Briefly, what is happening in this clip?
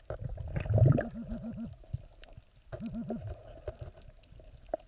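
Muffled underwater sound as a diver probes and digs in the sand with a metal-detecting pinpointer.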